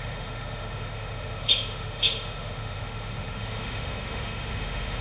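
Diesel engine of a Volvo EW205 wheeled excavator running with a steady low rumble, with two short high-pitched sounds about half a second apart around one and a half seconds in.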